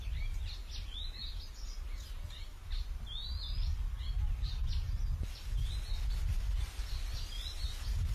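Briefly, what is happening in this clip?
Birds chirping over and over in short, rising calls, over a loud, uneven low rumble.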